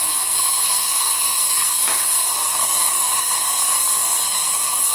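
Surgical implant motor turning a countersink drill in a contra-angle handpiece, a steady whine over a hiss, as the drill widens the implant hole in the jawbone from 2 to 2.8 mm.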